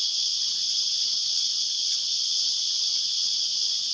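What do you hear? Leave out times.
Loud, unbroken high-pitched insect chorus, a steady shrill drone that holds level without pause.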